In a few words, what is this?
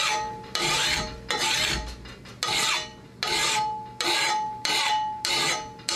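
hand file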